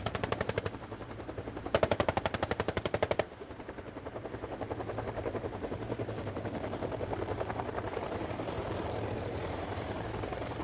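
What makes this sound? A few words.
machine gun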